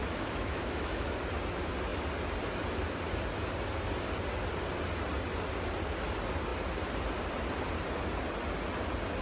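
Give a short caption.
Loud steady rush of airflow and aircraft noise at the open rear cargo ramp of a transport aircraft in flight, with wind buffeting the microphone.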